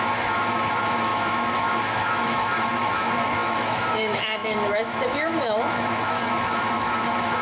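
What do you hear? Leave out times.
Electric stand mixer running with its whisk attachment, beating cupcake batter in the bowl.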